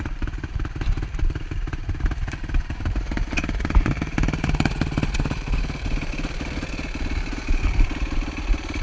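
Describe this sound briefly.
Dirt bike engine running at low revs, with clattering and knocks.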